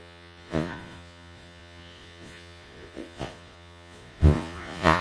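Household knocks and clunks from handling laundry things: a glass canister's wooden lid lifted off and set down, with a few light knocks, then two heavier thumps near the end.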